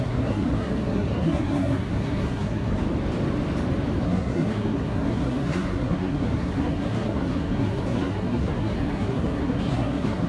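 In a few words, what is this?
subway train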